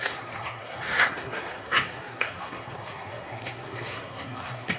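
Close-up chewing with irregular crisp crunches as raw food is bitten and chewed in the mouth, the loudest crunch a little over a second in.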